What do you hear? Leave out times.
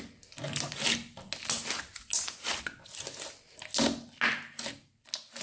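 Crunchy slime being squeezed and kneaded by hand, giving an irregular run of crunching crackles, with a few louder snaps.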